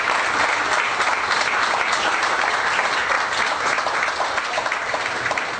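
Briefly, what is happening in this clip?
Audience applauding.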